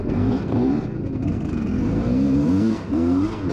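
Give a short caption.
Off-road trail motorcycle engine running hard, its pitch rising and falling again and again as the throttle is opened and closed.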